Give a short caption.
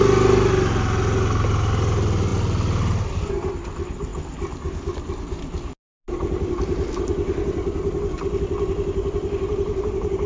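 Motorcycle engine running steadily while the bike is ridden.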